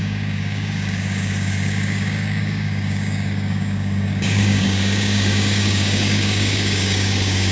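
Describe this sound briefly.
John Deere 8520 tractor's six-cylinder diesel engine running steadily under load while pulling a five-furrow reversible plough.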